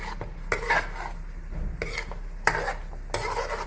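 Metal spoon scraping and stirring chicken and vegetables around a metal pan in repeated strokes about every half second to second, over the light sizzle of frying.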